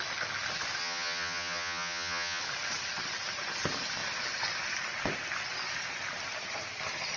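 Whole fish shallow-frying in hot oil in a pan, a loud, steady sizzle with two brief clicks about halfway through.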